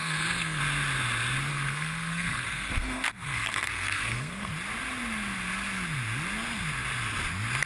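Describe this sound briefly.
Jet ski engine revving up and down again and again as the craft runs over choppy sea, over a constant rush of water spray and wind. A few sharp thumps come as the hull hits waves.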